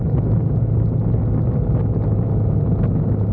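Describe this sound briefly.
Motorcycle running steadily while under way, its engine hum mixed with rushing wind noise on the microphone.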